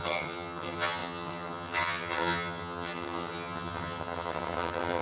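A few short, sharp clicks. The two loudest come close together about two seconds in, over a steady background hiss that swells near the end.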